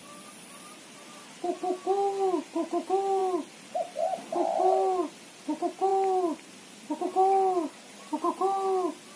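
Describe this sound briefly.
Caged female spotted dove (tekukur) giving its chattering 'ketrekan' call.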